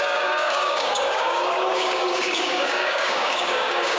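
Basketball game in a gymnasium: the ball bouncing on the hardwood court with short sharp knocks, amid shouting voices echoing around the hall.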